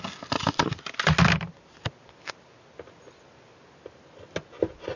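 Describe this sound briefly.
Hands handling small plastic model parts and tools on a workbench.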